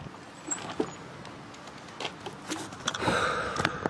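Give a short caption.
Irregular clicks and knocks from a bicycle in motion, over a steady low rumble.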